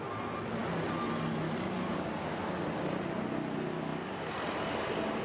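Road traffic passing close by: a steady mix of engine hum and tyre noise from a coach and cars at a junction, with a car driving past near the microphone.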